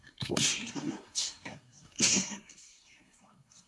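A person's voice, faint, in three short breathy bursts over the first two and a half seconds, then near silence.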